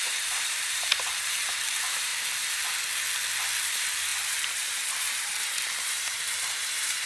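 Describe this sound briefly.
Beef and vegetable skewers sizzling on a stone slab heated over a wood fire: a steady high hiss of frying juices with scattered sharp pops.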